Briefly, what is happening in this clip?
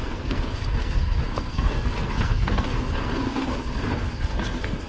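Mountain bike riding fast down a dirt trail: tyres rolling over dirt, with the bike rattling and knocking over bumps and a ratchet-like ticking from the freehub.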